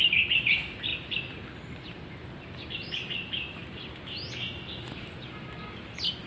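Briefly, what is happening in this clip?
Small birds chirping and twittering on and off.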